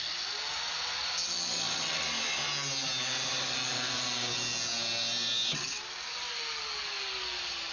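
A power tool's motor starts suddenly and spins up, then runs harsher and lower under load for about four seconds. It is then released and winds down slowly, its pitch falling over the last few seconds.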